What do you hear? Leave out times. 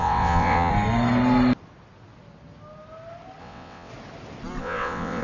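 A run of large-animal calls.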